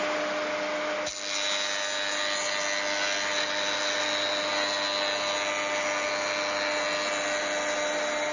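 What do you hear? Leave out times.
Jointer driven by a Shopsmith Mark V, running at speed with a steady whine while it takes a shallow rabbet pass along a cabinet door edge.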